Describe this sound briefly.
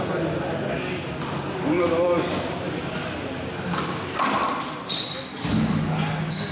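A frontón ball being hit and bouncing off the walls and floor of an enclosed court during a rally.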